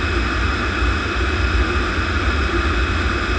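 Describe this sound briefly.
T-33 jet trainer's turbojet engine running at taxi power, heard from the open cockpit as a steady high whine over a heavy low rumble.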